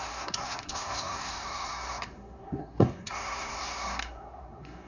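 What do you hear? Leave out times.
Small electric motor of a NEOECO portable airbrush compressor running with a steady whine and a hiss of air. It runs in spells, stopping and starting again several times.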